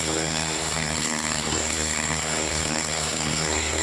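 DeWalt DCF850 brushless impact driver, converted to a 3/8-inch square-drive anvil, hammering continuously on a bolt of a torque-testing dyno. It kicks in at once and keeps a steady rapid hammering with a thin high whine over it.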